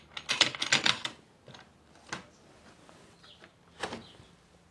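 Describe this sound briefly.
Hands working the aluminium parts of a Milescraft track saw guide on a plywood bench: scattered clicks, taps and knocks as the saw blade spacer is set against the red base and its clamps and end stops are adjusted.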